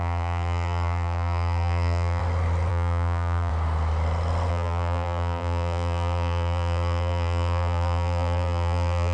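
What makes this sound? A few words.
tractor engine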